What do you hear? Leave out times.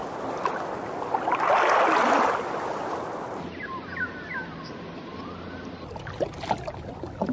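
Ducks quacking in quick runs of short calls.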